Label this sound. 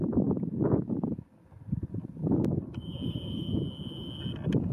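rifle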